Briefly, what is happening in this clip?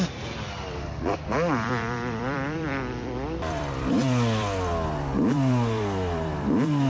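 1996 Honda CR250's single-cylinder two-stroke engine being ridden hard on a dirt track, its revs rising and falling with the throttle.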